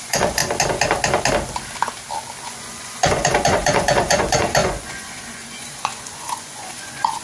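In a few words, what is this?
spoon scraping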